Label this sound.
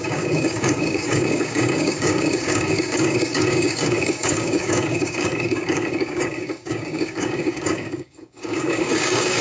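grinding stone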